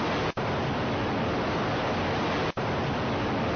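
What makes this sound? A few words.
noise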